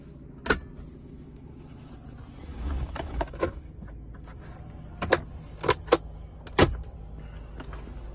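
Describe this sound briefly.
Scattered clicks, knocks and light rattles of a pickup truck's interior trim being handled, including the centre console and its lid, over a steady low hum in the cab.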